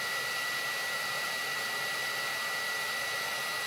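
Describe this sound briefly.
Hair dryer running steadily, blowing hot air onto a fuel injector, with a constant high whine over the rush of air.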